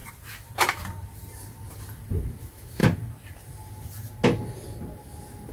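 Four short knocks spaced a second or so apart as a rubber serpentine belt is handled and fed down against the engine and its pulleys, over a low steady background hum.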